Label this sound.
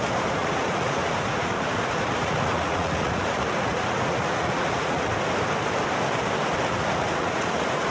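ocean waves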